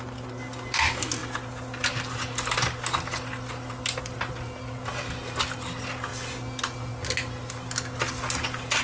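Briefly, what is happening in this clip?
Scattered clicks, taps and clinks of hands working inside an amplifier chassis: a screwdriver backing out screws, with screws, boards and parts being handled. A steady low hum runs underneath.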